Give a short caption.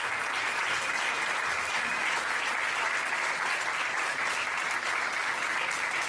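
Audience applauding steadily: many hands clapping together without a break.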